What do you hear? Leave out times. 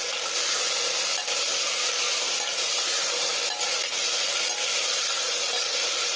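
Hot oil crackling and spitting in short uneven bursts in an aluminium pressure cooker.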